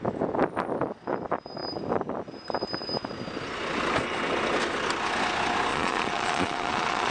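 Street vehicle and road noise: a run of rattles and knocks, then a steady rush of noise that builds from about three and a half seconds in.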